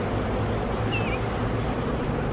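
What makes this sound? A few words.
cricket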